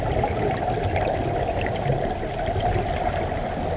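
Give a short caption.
Underwater water noise picked up by a camera in its waterproof housing during a reef dive.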